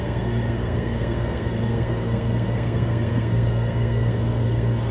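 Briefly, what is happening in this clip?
A steady mechanical hum with a strong low drone and several fainter steady higher tones.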